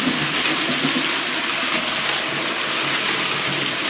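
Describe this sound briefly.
Hornby OO-gauge model train, a Duchess-class locomotive hauling carriages, running on the layout track: a steady rattling hiss of the motor and wheels on the rails with faint clicks over the rail joints and points.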